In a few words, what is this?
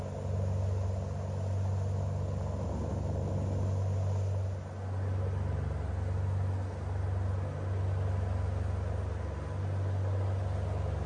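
boat engine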